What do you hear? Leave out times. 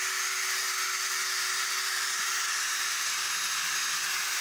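DeWalt 20V cordless drill running without a break at one steady pitch, its spinning bit pressed into a dog's coat as a massager.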